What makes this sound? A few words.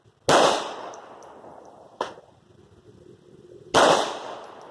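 pistol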